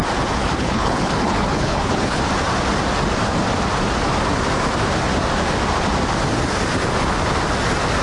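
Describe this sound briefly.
Motorcycle cruising steadily on a highway: wind rushing over the camera microphone, with the engine's steady drone underneath.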